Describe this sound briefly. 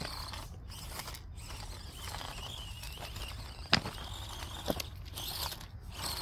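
Footsteps crunching over loose stones and gravel.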